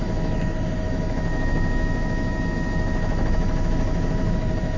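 News helicopter's engine and rotor noise heard from inside the cabin: a steady, dense drone with a few thin, constant high whine tones above it.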